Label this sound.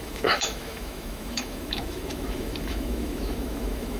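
ratchet wrench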